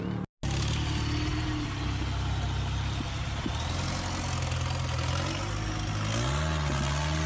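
Engine of a flat-fender jeep on large mud tyres, running steadily under load on a muddy climb. About six seconds in it revs harder, its pitch rising and falling.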